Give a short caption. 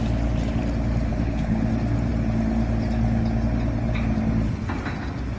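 Engines of express passenger boats running past at speed: a steady low drone with the rush of water.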